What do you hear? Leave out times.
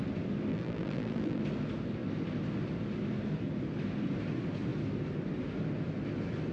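Washington State Ferries car ferry underway, its engines and hull giving a steady low drone that holds even throughout.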